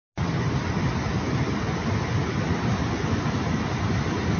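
Swollen, muddy floodwater rushing down a steep channel: a steady, loud roar of fast water that starts after a brief gap of silence.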